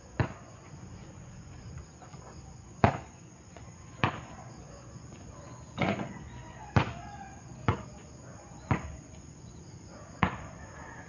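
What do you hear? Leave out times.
Basketball bouncing on an asphalt court.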